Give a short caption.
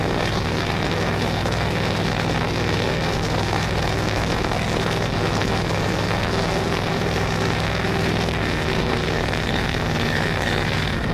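Loud, steady engine hum and road noise of a car being driven.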